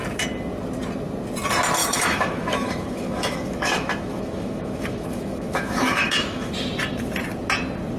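Steel square-tube workpieces and a lever clamp being handled on a steel welding table: metal clinks and clanks in two short clusters, about two seconds in and again about six seconds in, with a few single knocks between, over a steady machine hum.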